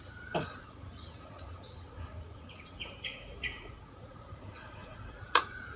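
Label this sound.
bird, rock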